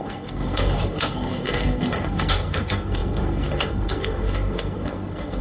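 A sheet of paper being folded and creased by hand for origami: irregular crackles and rustles, the sharpest about two and a half seconds in.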